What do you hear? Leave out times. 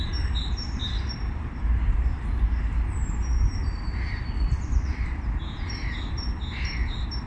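Spring birdsong: several small birds chirping and singing in quick, repeated notes and short trills, over a steady low rumble.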